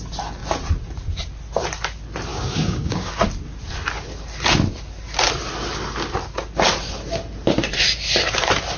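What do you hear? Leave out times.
Paper pages, tags and cardstock inserts of a handmade junk journal rustling and crinkling as they are turned and handled, in irregular bursts of crackles and soft flaps.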